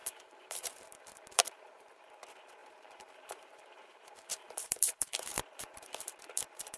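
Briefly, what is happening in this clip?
Irregular small, sharp clicks and taps as fingers handle tiny coquina shells and a hot glue gun.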